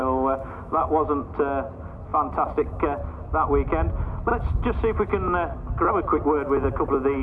Silverstone Circuit, Towcester, UK - world superbikes 2002 ... qualifying ...
world superbikes 2002 ... qualifying ... one point stereo to sony minidisk ... commentary ... time optional ...
England, UK, 25 June 2002